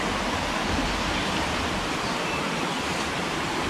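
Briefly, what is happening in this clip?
Shallow forest stream running with a steady rush of water, with scattered short high chirps over it.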